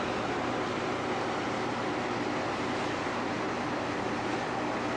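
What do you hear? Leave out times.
Engine of a cruise ship under way, heard on board.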